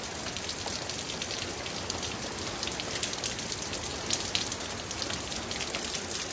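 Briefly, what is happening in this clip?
Steady rain from a thunderstorm.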